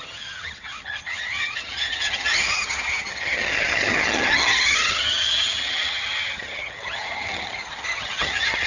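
Radio-controlled car's motor whining as it is driven around, the pitch rising and falling with the throttle. About halfway through it passes close, loudest there, with a steep drop in pitch.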